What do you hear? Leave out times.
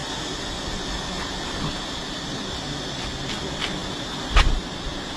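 Steady buzzing of a swarm of wild honeybees around a comb being cut with a knife.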